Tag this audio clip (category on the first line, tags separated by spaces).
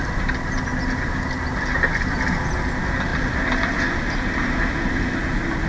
Soundscapes > Nature
alice-holt-forest artistic-intervention nature phenological-recording data-to-sound sound-installation Dendrophone natural-soundscape raspberry-pi modified-soundscape soundscape weather-data field-recording